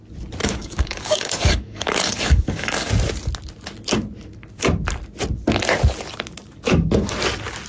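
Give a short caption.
Hands squeezing, stretching and folding a large mass of glossy slime mixed with clay and floam.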